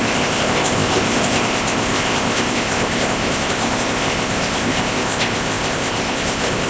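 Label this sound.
rain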